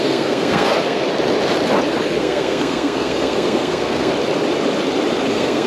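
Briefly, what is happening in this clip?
Fast, shallow river water rushing over rocks in a riffle, a steady loud rush.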